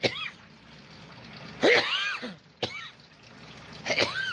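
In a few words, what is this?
cough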